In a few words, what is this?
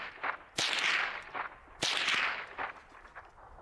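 rifle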